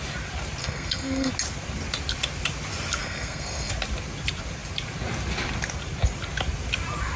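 Eating cooked snails: scattered small sharp clicks of the shells being handled and picked at with a pin, with faint chewing.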